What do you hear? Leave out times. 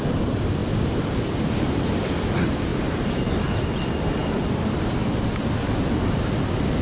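Heavy surf washing over shoreline rocks: a steady, loud rush of churning water.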